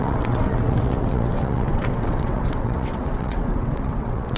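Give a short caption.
Loaded touring bicycle rolling slowly across an asphalt parking lot: a steady low rumble of tyre and wind noise, with scattered light clicks.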